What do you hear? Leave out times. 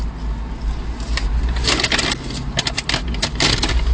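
Close-miked chewing and mouth clicks of people eating fried chicken.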